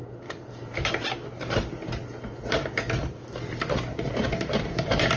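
Manual die-cutting machine rolling a sandwich of cutting plates and metal leaf dies through its rollers, cutting the dies into card stock, with irregular clicks and creaks.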